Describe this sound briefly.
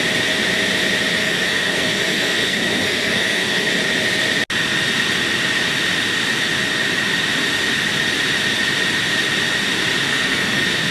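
F-16 Fighting Falcon jet engine running steadily on the ground: a loud, even roar with a constant high-pitched whine. A few momentary dropouts break it.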